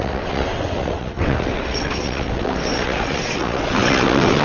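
Wind rushing over the microphone above the surf washing onto a sandy beach, with a wave surging in louder near the end.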